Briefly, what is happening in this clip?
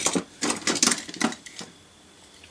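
Diecast metal toy cars clinking and clattering against each other as a hand rummages through a plastic box of them.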